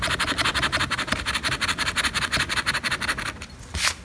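Rapid scraping of a scratch-off lottery ticket's coating, in quick even strokes about ten a second. The scraping stops about three and a half seconds in, followed by a short click.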